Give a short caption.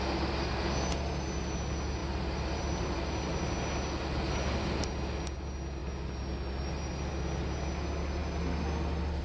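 Heavy truck's diesel engine pulling hard at steady revs on a steep dirt climb under a load of about 50 tonnes, heard from inside the cab, with a steady high whine over the engine note and a few light knocks.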